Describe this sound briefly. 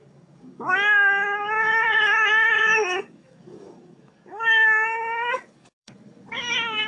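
A domestic cat meowing over and over.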